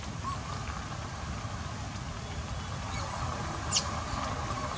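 A car driving past with a low, steady rumble. About four seconds in, a macaque gives one short high-pitched squeal that drops in pitch.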